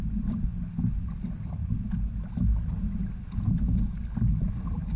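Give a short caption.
Wind buffeting the camera microphone and water sloshing and slapping against the hull of a Hobie sailing kayak under way, a steady low rumble broken by a few sharp knocks.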